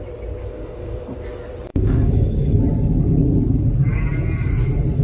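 Insects trilling steadily in a high, thin tone. About two seconds in, a louder low rushing noise comes in abruptly, and a short call sounds a little past the middle.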